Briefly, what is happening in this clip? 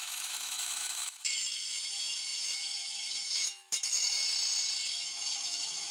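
Cordless mini angle grinder with a 50 mm cut-off disc spinning up and running at its lowest speed, about 4000 rpm, with the disc against an aluminium profile.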